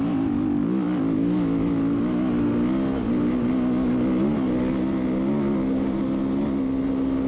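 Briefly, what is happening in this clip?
2024 Gasgas EC350F enduro bike's 350 cc four-stroke single-cylinder engine running hard under load, its revs rising and falling continually with throttle and gear changes.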